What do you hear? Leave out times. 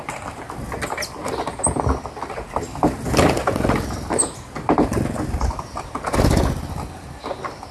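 Tanagers and thrushes hopping, landing and pecking on a corrugated fibre-cement roof sheet strewn with cut fruit and cornmeal: irregular light taps and scrabbling of feet and bills on the sheet.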